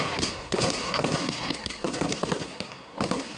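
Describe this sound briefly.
Four Thunder Bomb firework cakes fired together.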